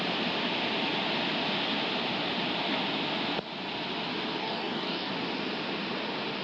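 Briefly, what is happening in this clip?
Sogi Falls, a broad waterfall spilling over rock, and the rapids below it.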